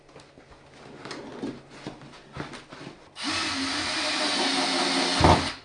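A few light knocks and clicks of handling, then a cordless drill runs steadily for about two seconds, driving a screw to fix a pull-out basket runner inside a wooden cupboard, ending with a heavy knock.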